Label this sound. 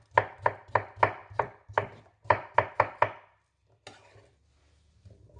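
knife chopping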